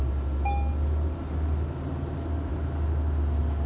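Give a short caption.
City bus heard from inside the cabin while driving: a steady low rumble of engine and road noise.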